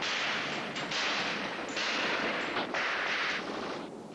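Gunfire in harsh, noisy bursts, four of them each under a second long with short breaks between.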